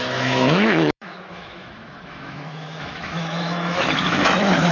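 Rally car engine revving up as it passes, cut off abruptly about a second in. Then a Ford Fiesta R5 rally car's turbocharged four-cylinder engine comes in and grows steadily louder as the car approaches on gravel.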